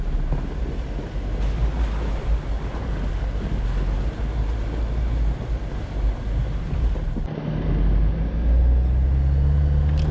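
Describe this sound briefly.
Four-wheel-drive vehicle crawling up a snowy dirt trail: a steady low engine and tyre rumble with wind on the microphone.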